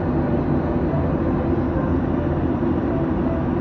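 Steady low rumble inside a moving passenger vehicle's cabin, even throughout with no distinct events.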